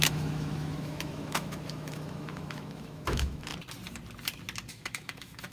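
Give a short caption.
A refrigerator hums steadily while a paper snack bag rustles and clicks as it is handled.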